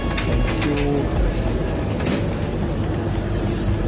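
Shop room ambience: a steady low hum with a faint short tone about a second in and one sharp click a little after two seconds.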